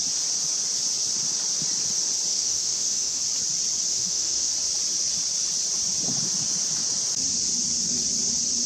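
Steady, high-pitched shrill of a summer insect chorus. A low, steady hum joins in about two-thirds of the way through.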